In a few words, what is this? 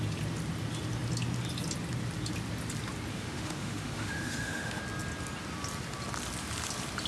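wind chime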